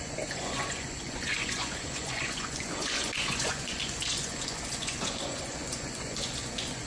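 Hot water running from a faucet into a sink, pouring off a cast iron skillet and down the drain. A few short, sharper noises come about two and a half seconds in.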